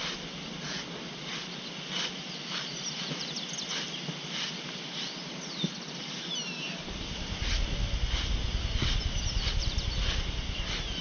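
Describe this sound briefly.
Birds chirping and singing in the open pasture, with a steady high hum under them.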